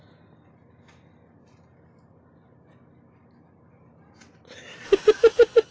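Low, quiet background hiss for several seconds. About four and a half seconds in, a young woman suddenly breaks into a quick, rhythmic burst of laughter.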